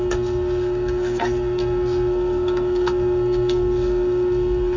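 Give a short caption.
A steady hum runs throughout.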